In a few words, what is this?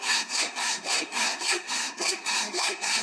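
hacksaw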